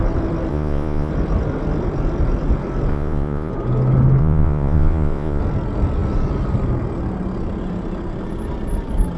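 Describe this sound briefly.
Wind rushing over the microphone and tyres rolling on pavement while riding an electric bike.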